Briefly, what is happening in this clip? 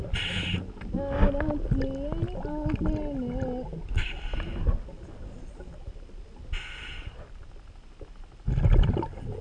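Underwater sound picked up by a camera's microphone: low bubbling and gurgling, broken by four short hissing bursts.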